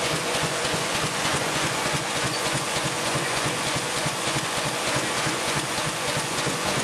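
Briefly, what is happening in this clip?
IBIS Smart-binder saddle stitcher running: a steady mechanical clatter with a fast, even beat over a steady hum.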